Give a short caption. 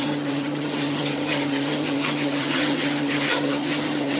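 Handling noise from assembling a baby cradle: rustling fabric and scattered light clicks and knocks as frame tubes are pushed through the cradle's fabric sleeves, over a steady hum.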